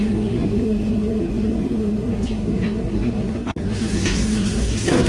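A steady low hum, then from about two-thirds of the way in, a soft rubbing hiss of a hand wiping the non-stick plate of a Chefman 12-inch electric crepe maker, cleaning it after cooking.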